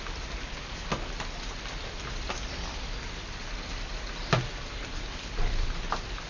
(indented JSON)
{
  "date": "2010-07-23 09:20:00",
  "description": "Bonaforth, leichter Sommerregen, unter dem Backhaus",
  "latitude": "51.40",
  "longitude": "9.63",
  "altitude": "134",
  "timezone": "Europe/Berlin"
}